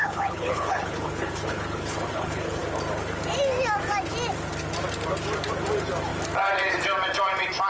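A harness horse's hooves clopping as it walks, with men talking around it over a steady low hum; a man's voice comes in louder near the end.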